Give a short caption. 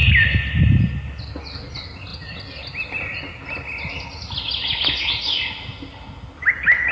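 Wild birds singing and calling outdoors.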